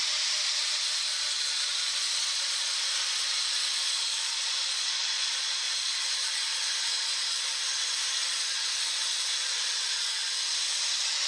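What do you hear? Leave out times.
Angle grinders cutting steel, one fitted with a Graff Black diamond cut-off wheel and one with an abrasive cut-off wheel: a steady motor whine over the hiss of the wheel grinding through the metal.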